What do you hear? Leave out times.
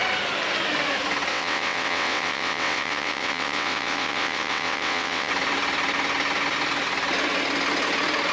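Solis 50 compact tractor's diesel engine running steadily, its pitch rising and falling several times as it revs up and settles back.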